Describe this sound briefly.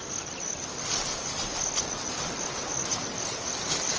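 Grassland ambience.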